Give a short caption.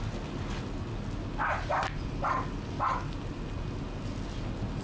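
Food sizzling steadily on a hot flat-top griddle, with six short, sharp louder sounds.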